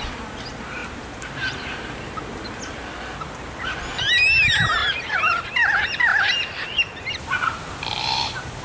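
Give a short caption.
Yellow-tailed black-cockatoos calling.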